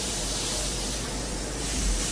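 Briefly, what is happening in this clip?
Soldering iron tip being wiped in a brass-wool tip cleaner.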